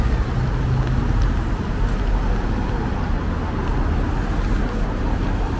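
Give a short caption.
A motor vehicle passing on a wet city street.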